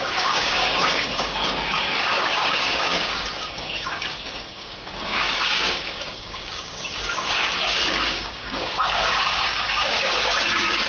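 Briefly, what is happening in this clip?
Clothes being washed by hand in plastic basins: wet cloth sloshing and being wrung.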